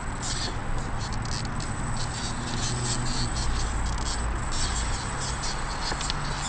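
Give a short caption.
Small 1/18-scale RC rock crawler (Axial Capra UTB18) crawling over rocks: a steady high electric whine from its motor and drivetrain, with irregular clicks and scrapes of its tyres and chassis on the stones.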